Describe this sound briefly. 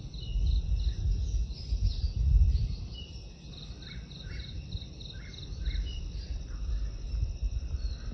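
Tropical rainforest ambience: a steady high drone of insects, with birds or insects repeating runs of quick chirps and short falling whistles.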